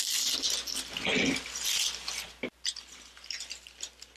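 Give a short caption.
Rustling and crackling of faux greenery, daisy stems and grapevine as stems are tucked into a grapevine wreath, in several short bursts.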